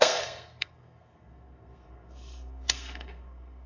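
A sharp, loud hand slap about a quarter second in, with a short noisy tail, then a second, softer slap a little before three seconds in.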